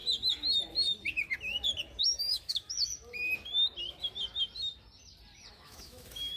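Oriental magpie-robin singing a fast, varied run of whistled notes and slurs, pausing briefly about five and a half seconds in and starting again near the end.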